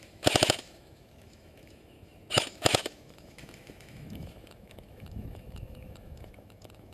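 Airsoft rifle firing in short full-auto bursts, rapid evenly spaced shots: one burst under half a second in, then a brief shot and another short burst about two and a half seconds in. After that only faint low rustling.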